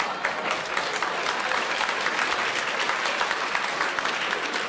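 Theatre audience applauding: many hands clapping at once in a steady, dense patter.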